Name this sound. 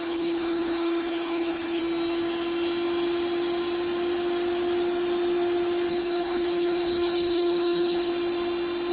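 electric fan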